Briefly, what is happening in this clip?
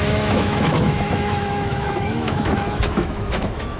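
Outboard motor idling.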